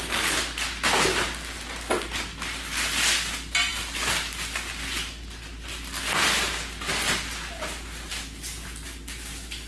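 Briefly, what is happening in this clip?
A shipping box being opened and its packing handled.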